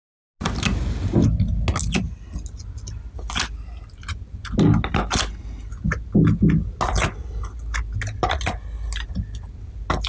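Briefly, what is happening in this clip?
Thin clear plastic mould tray clicking and crackling as slime cubes are pressed out of it by hand, with soft taps as the cubes are set down.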